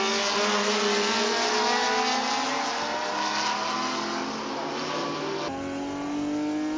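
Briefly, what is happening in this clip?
A classic GT race car's engine heard from inside the cockpit at racing speed.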